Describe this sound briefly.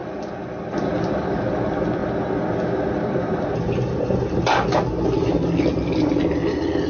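Foil seasoning sachets crinkled as they are torn open and squeezed out over a paper cup of instant noodles, over a steady rushing noise.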